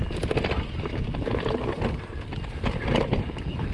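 Vitus Sommet 29 full-suspension mountain bike riding down a rough dirt trail, heard from a chest-mounted camera: a steady low rumble of tyres and wind, broken by many quick rattles and clacks from the bike over bumps.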